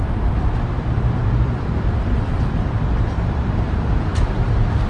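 Street ambience: a steady low rumble of car traffic on the road alongside, with a faint click about four seconds in.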